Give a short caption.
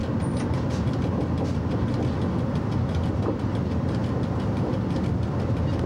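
FS E.656 electric locomotive hauling a train along the line at speed: steady running noise of wheels on rail and traction equipment, with fine clicks throughout.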